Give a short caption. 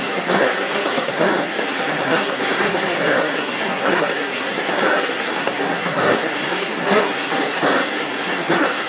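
Freshly rebuilt Yamaha TZR250 3XV two-stroke V-twin running on a race CDI.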